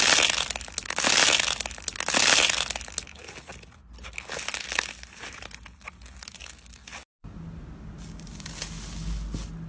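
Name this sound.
slime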